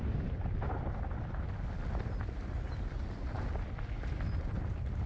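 Wind buffeting the microphone: a steady low rumble that rises and falls in gusts.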